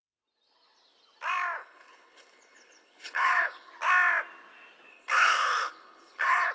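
A crow cawing six times, harsh and evenly paced; the fourth caw is longer and rougher than the rest.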